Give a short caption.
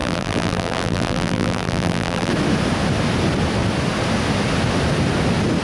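Sea surf breaking on a sandy beach, mixed with wind buffeting the microphone: a steady rushing noise.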